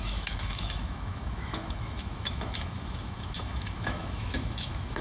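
Irregular light metallic clicks and ticks from hand-fitting a bolt and nut into the steel handle bracket of a garden cart, the loudest cluster about half a second in, over a low steady rumble.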